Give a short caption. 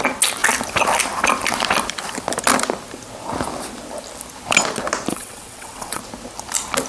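Close-miked biting and chewing of Krispy Kreme doughnuts, with a dense run of small irregular mouth clicks throughout.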